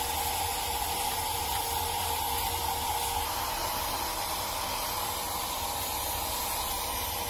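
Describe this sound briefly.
Handheld hair dryer running steadily: a constant rush of blown air with a steady motor hum, drying a wet cat's fur.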